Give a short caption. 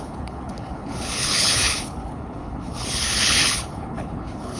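Hard-bristle push broom sweeping dirt and debris across concrete block paving, one scratchy stroke after another.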